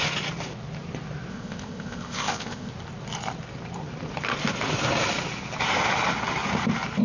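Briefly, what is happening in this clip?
Close-up eating sounds: chewing and crunching of fast-food fries and chicken nuggets, faint, with scattered short clicks.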